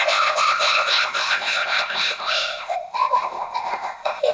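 Children laughing hard, breaking out suddenly just after the start and going on in quick peals.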